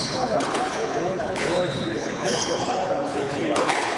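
A squash ball being hit in a rally, three sharp cracks off racquet and walls in the court, with short high squeaks of court shoes on the wooden floor, over the murmur of people talking nearby.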